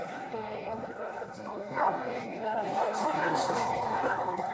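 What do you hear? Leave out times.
Many voices talking at once, a mixed chatter of a gathered crowd with no single voice leading.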